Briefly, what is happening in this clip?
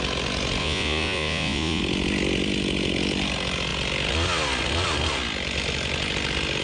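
Chainsaw running and cutting into a standing tree trunk, its engine pitch sagging and recovering as the bar works in the cut.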